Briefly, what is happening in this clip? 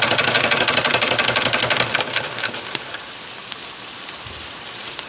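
1904 Märklin compound live-steam toy traction engine running: a rapid, even ticking beat from its small cylinders and rocking valve gear, with a hiss of steam.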